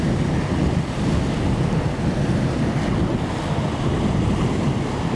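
Strong wind rumbling on the microphone over the steady wash of rough surf and breaking waves.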